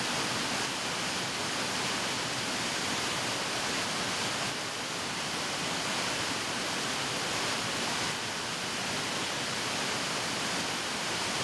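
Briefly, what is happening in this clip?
Cascading waterfall pouring over stepped rock ledges: a steady, unbroken rush of falling water.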